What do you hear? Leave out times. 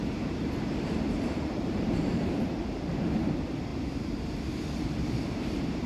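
Steady running noise of a Korail Line 3 subway train (set 395, IGBT-inverter electric multiple unit) heard from inside the passenger car: a continuous rumble of wheels on rail and running gear while the train is under way.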